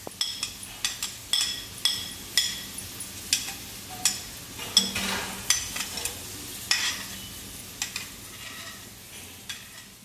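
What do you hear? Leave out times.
Batter being stirred by hand in a glass bowl.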